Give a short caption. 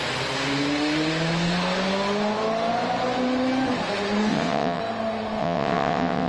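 Mercedes-AMG DTM race car's V8 engine holding steady revs.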